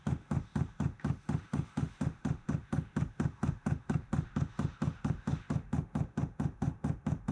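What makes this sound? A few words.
fuel pump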